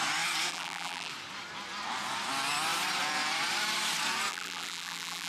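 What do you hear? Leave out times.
Several radio-controlled off-road buggies' small two-stroke engines racing, high-pitched and revving up and down over and over as the cars accelerate, brake and pass.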